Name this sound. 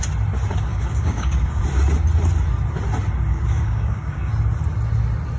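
wind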